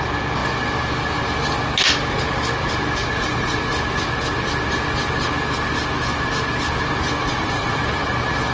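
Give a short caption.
Foam ink dauber dabbing ink through a metal stencil: faint quick taps over a steady background hum.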